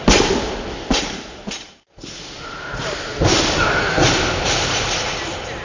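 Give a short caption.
A loaded barbell with bumper plates is dropped from overhead onto a wooden lifting platform.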